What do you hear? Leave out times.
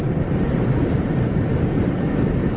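Steady engine hum and road rumble inside a moving Kyoto City Bus.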